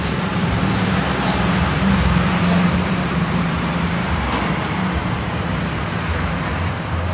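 Steady street traffic noise from the road below, with a shifting low rumble.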